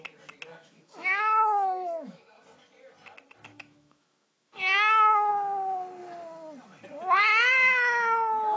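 Two-month-old kitten meowing: three long, drawn-out meows, each sliding down in pitch at its end, the last two close together.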